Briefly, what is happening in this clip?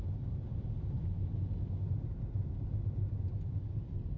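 Steady low rumble of a car driving, heard from inside the cabin: engine and tyre noise.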